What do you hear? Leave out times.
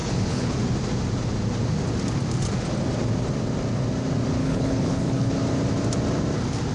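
Stock VW Golf 7 GTD's four-cylinder turbodiesel, heard from inside the cabin under hard track driving over heavy road and wind noise.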